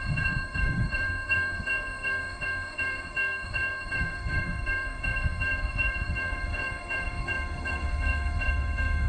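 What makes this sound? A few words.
crossing bell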